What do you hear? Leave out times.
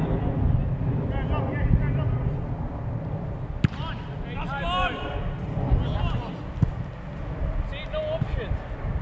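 Wind rumbling on the microphone.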